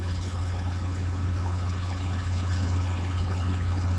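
An engine running steadily at a constant speed: a low, even hum that does not change in pitch.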